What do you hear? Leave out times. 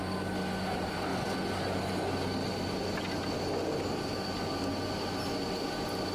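Detachable high-speed quad chairlift running through its terminal: a steady mechanical whine and hum of several held tones from the lift's wheels and machinery as the chair rolls along.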